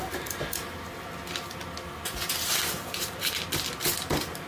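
Soft rustling and light taps of dough being lifted and folded over on baking paper on a metal tray, with a sharper click about four seconds in.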